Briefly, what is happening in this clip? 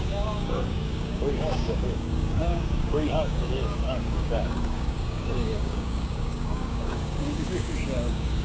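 Indistinct voices of people talking in the background over a steady low rumble.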